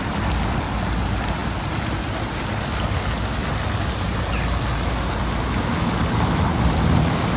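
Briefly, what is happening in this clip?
Single-jet canal fountain: a steady rush of spray falling back and splashing onto the water surface, with a low rumble now and then.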